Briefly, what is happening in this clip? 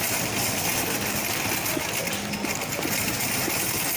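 Shopping cart rattling and clattering steadily as it is pushed along the store floor, with the wheels and wire basket shaking.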